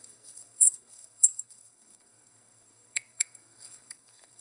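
Small-screwdriver work on the screws of a Canon EOS 6D's bottom circuit board: two short, high squeaks about a second in, then two light clicks a little after three seconds and a few faint ticks.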